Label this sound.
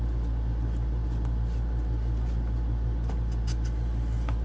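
hum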